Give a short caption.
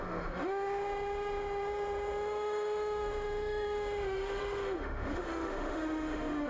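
Nitro engine of an HPI Savage XL radio-controlled monster truck, heard close up from on board, revving up and down under throttle.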